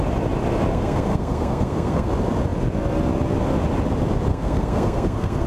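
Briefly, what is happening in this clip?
A car engine at full effort on an autocross course, its pitch rising as it revs and falling back again and again through acceleration, braking and gear changes, over a steady rushing noise.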